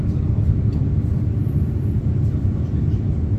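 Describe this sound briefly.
Electric passenger train running at speed, heard from inside the carriage as a steady low rumble.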